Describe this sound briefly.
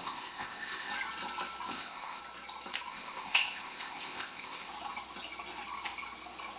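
Tap water running steadily and splashing into a sink over a whole fish.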